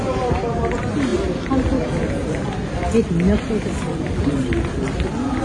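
Indistinct voices of shoppers talking in a crowded store, with faint clicks and rattles among them.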